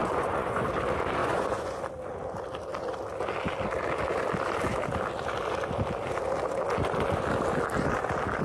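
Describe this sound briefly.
Onewheel Pint X electric skateboard's tyre rolling over a gravel trail.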